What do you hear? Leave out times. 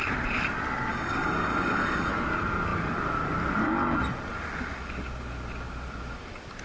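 Bass boat idling slowly at the helm.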